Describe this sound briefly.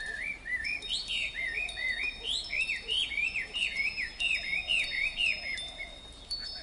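Birdsong: many birds chirping and warbling in quick, rapid phrases that come in bouts with short lulls between them, over wind chimes ringing with sustained high notes.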